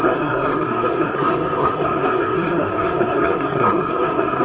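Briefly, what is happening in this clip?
DCC sound decoder in an O gauge Class 47 model playing a recording of the Sulzer 12LDA28 diesel through the model's speaker. The engine idles steadily.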